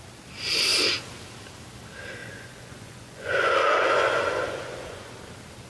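A person's breathing: a short, sharp sniff about a second in, then a louder, longer breath around four seconds that trails off slowly.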